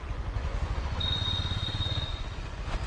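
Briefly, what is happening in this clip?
Motorcycle being ridden on the road.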